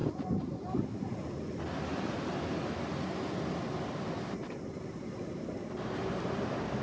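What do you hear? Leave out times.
Kagoshima City 9500-type tram rolling in slowly.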